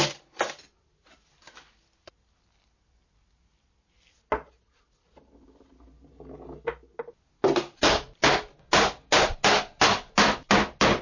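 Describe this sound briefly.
Bouts of scraping and rubbing, a few lone clicks.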